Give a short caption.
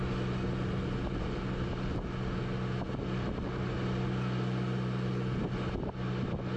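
Ventrac 4500Z compact tractor's engine running steadily while working the KX480 snowblower.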